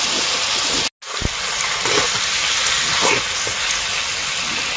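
Pork and taro pieces sizzling as they fry in an aluminium wok, with a metal spoon scraping through them a few times. The sound cuts out completely for a moment about a second in.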